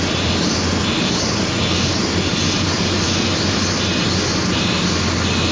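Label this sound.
insects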